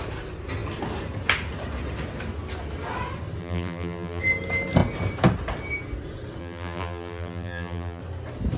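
Electric garage door opener running as the door goes up: a steady low rumble and rattle, with two sharp clunks a little past halfway.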